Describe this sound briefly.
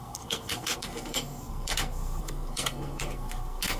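Small plastic building-block toy vehicles clicking and clacking as they are handled and set down one after another on a wooden table.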